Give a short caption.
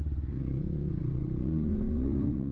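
Crossfire CX250RR dirt bike engine running under the rider at low riding speed. The revs rise and fall several times with the throttle.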